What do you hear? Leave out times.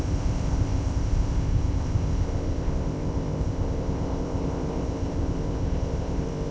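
Kawasaki Ninja sport bike engine running at highway speed over a steady rush of wind on the microphone.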